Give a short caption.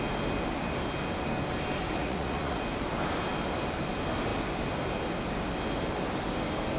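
Steady hum and rush of an MRT train standing at the platform with its doors open, with a few faint steady high whining tones over it.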